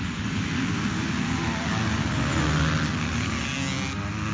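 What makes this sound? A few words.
dirt bike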